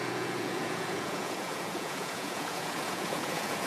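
Hyundai Galloper 4x4 driving through deep mud ruts: its engine running under load while the tyres churn and splash through mud and water, a steady rushing noise that grows a little louder as the vehicle comes closer.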